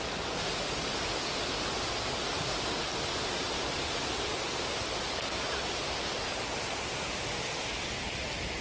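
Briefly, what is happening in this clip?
Water from a tiered fountain and its ring of arching jets splashing steadily into the basin, a continuous rushing wash.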